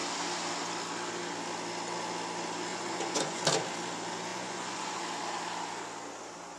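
Dehumidifier running: a steady hum with an airy fan rush, getting quieter over the last couple of seconds. Two short knocks come just before halfway.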